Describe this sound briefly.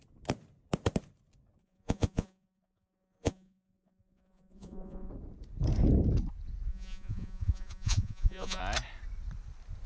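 A volley of shotgun shots from several hunters.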